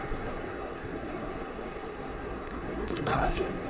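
Soft male whispering close to the microphone, mostly faint, with one short breathy whisper a little past three seconds in.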